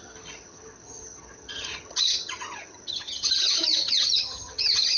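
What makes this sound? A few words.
parakeet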